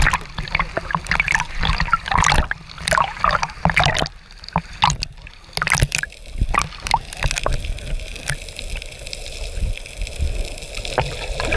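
Seawater splashing and bubbling around a camera held just under the sea surface, heard muffled through the water. Irregular splashes and gurgles fill the first half, then give way to a quieter steady hiss, with one more splash about eleven and a half seconds in.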